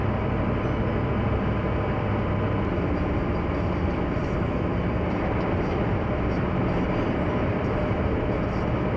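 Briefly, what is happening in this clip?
Steady engine and road noise heard inside a car on the move.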